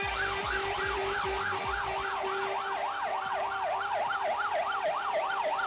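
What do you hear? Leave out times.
Fire engine sirens sounding.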